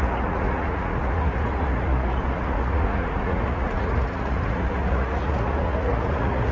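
Steady rumbling ride noise from an e-scooter moving along a city street: wheels rolling over the pavement and air rushing past the microphone.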